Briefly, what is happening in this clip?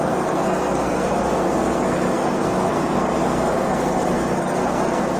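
Small gas engine of a Woodland Mills HM126 portable bandsaw mill running under load while its band blade cuts through a maple log.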